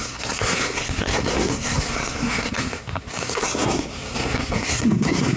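Ballpoint pen writing on paper: irregular scratches and small taps as a chemical structure is drawn. A short hummed voice about four and a half seconds in.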